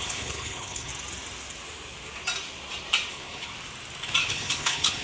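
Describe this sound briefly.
Town street ambience with motor traffic.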